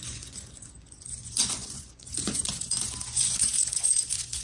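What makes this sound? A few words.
jewelry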